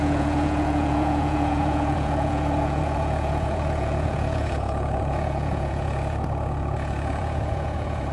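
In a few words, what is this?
tractor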